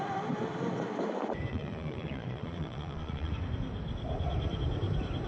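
Electric scale RC crawler's brushed 540 motor and gears whining, the pitch wavering with throttle. About a second and a half in the sound changes abruptly to a steady rough noise with a deep rumble.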